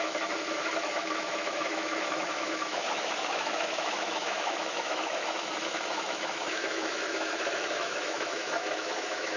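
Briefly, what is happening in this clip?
Belt-driven plastic scrap granulator running, its flywheel spinning and its blades chopping plastic scrap into flakes: a steady, dense mechanical noise that holds at an even level throughout.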